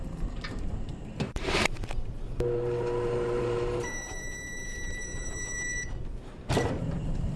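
Sharp Insight Pro microwave drawer in use: knocks and a thud as it is loaded and shut, a steady electrical hum for about a second and a half, then a long steady high beep of about two seconds, and another sharp knock near the end as the drawer comes open.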